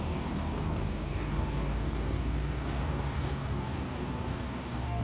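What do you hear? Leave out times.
Diesel engine of a loaded Mitsubishi truck running steadily at low speed as it pulls through a hairpin bend.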